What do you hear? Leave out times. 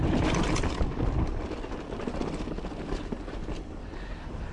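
Riding noise from a mountain bike moving fast: wind buffeting the microphone and the tyres rumbling and rattling over the path.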